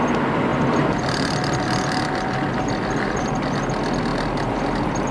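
Steady low hum of a motor vehicle engine idling, holding an even level with no pass-by swell.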